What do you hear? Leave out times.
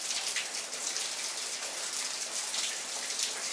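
Steady rain falling, with a scatter of sharp ticks from individual drops landing close by.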